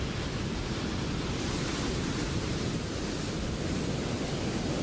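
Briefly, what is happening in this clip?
Ocean surf.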